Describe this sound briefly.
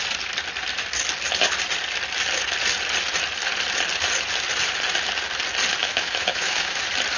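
Glass marbles rolling round a plastic spiral bowl of a marble run, a steady whirring roll with scattered clicks that ends in a few sharp clacks as they drop through the centre hole. After a short silence comes a dense, steady clatter of many glass marbles swirling and knocking together in a plastic funnel.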